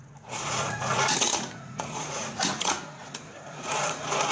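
Tech Deck fingerboard worked on a hard tabletop: small wheels rolling and several sharp clacks as the board's tail and deck snap down during fingerboard tricks.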